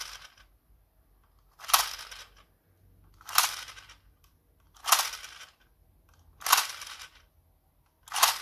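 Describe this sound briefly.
Hands handling plastic candy packs and a plastic toy gumball machine: a dense burst of crinkling and clicking.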